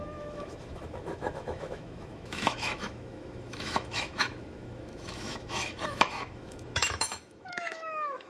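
Kitchen knife slicing a yellow bell pepper on a cutting board, in several clusters of crisp cuts. A sphynx cat gives a short meow near the start and a longer meow falling in pitch near the end.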